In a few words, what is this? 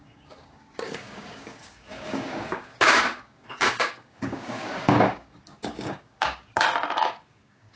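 plastic packaging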